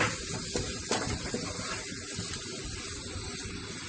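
Spiced chicken pieces sizzling in hot oil in a non-stick frying pan as a spatula stirs them: a steady hiss with a few light clicks of the spatula against the pan.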